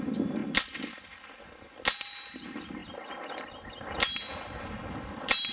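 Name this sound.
pistol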